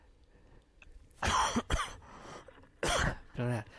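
A man coughing to clear his throat, twice, about a second and a half apart.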